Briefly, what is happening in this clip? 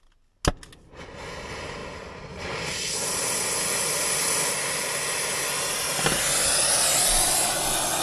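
Oxy-fuel brazing torch on a copper suction-line joint: a sharp click.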